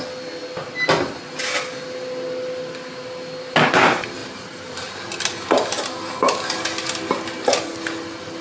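Kitchen handling noises: a clunk as the oven door opens, a loud clatter about three and a half seconds in as the ceramic baking dish is taken off the oven rack, then a run of sharp knocks and scrapes as a wooden spatula pushes cooked apple filling out of a metal pot into the dish.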